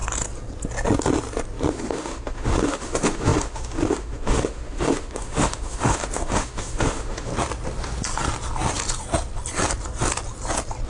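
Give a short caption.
Moulded pieces of frozen flavoured ice (refrozen buckwheat ice and frozen passion fruit ice) being bitten and chewed close to a clip-on microphone: a dense, continuous run of sharp cracking crunches.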